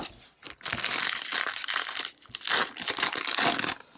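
Foil wrapper of a Topps Chrome trading-card pack crinkling and crackling as it is handled and torn open, after a few light clicks in the first second.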